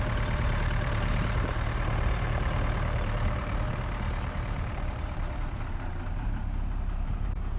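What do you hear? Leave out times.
Vintage Ford 5000 tractor engine running steadily under load as it pulls a mounted plough through the soil.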